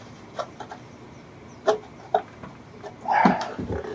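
A few light clicks and taps of a CB radio's metal top cover being handled and lifted off its chassis, with a short louder rub or grunt-like sound a little after three seconds in.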